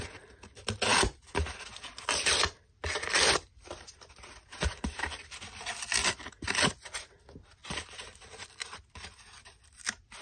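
Paper facing being peeled and torn by hand off a piece of corrugated cardboard, in a series of short, irregular rips with quieter scraping between them.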